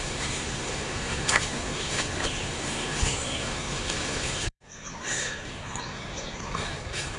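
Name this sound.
outdoor ambience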